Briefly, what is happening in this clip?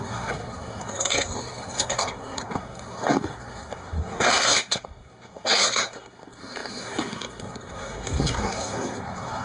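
Movement and handling noise as a person shifts about on a bare metal mower frame over gravel.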